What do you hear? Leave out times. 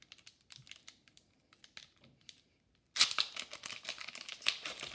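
Foil wrapper of a hockey card pack crinkling as it is handled and torn open.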